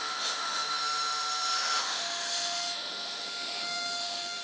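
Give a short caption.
Table saw cutting a bevelled groove in a beech block, heard very faintly.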